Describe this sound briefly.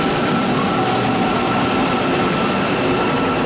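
Metro train running in the station: a steady loud rumble and hiss with a low hum.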